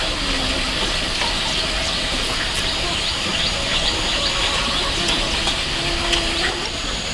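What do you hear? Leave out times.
A person eating noodles with chopsticks from a porcelain bowl.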